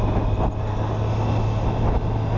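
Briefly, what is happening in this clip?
Motorcycle engine running steadily while riding, with wind rushing over the microphone.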